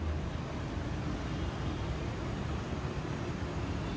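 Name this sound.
traffic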